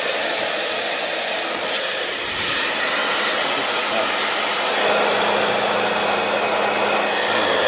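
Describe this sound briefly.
Hand-held hair dryer blowing steadily into an open desktop computer case to clear out dust.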